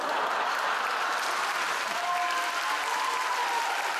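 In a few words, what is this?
applause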